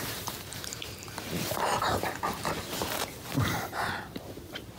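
Wolf dog mouthing at a person's hand and arm: irregular wet mouth clicks and smacks. The loudest come about two seconds in and again around three and a half seconds.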